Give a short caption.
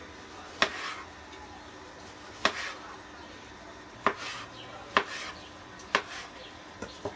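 Kitchen knife slicing tomatoes on a plastic cutting board.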